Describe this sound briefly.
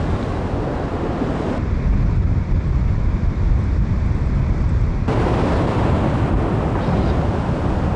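Ocean swell surging and breaking into whitewater against a rock ledge, with wind buffeting the microphone.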